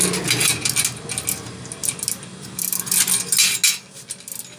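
Bicycle rear wheel being fitted into the frame: a run of light metal clinks and rattles from the axle, chain and steel frame, loudest about three and a half seconds in.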